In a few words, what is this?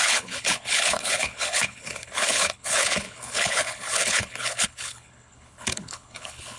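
shovel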